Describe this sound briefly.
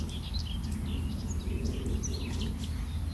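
Outdoor ambience: small birds chirping in short, scattered calls over a steady low rumble.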